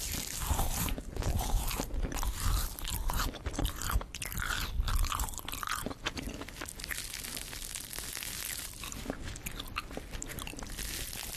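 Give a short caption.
Close-miked crunching and chewing of yugwa, Korean fried glutinous-rice crackers coated in puffed rice.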